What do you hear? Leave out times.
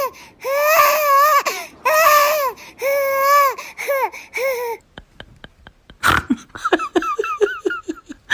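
A high-pitched crying voice, wailing in about seven drawn-out, wavering cries one after another.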